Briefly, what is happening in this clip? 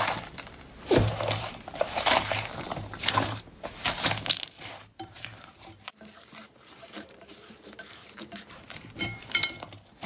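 Hands squishing, stretching and pressing slime in a bowl: sticky squelches with many sharp pops and clicks as trapped air bursts.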